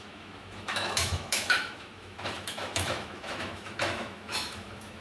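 Steel kitchen utensils clattering: a lid and containers handled and set down, with several irregular knocks and clinks.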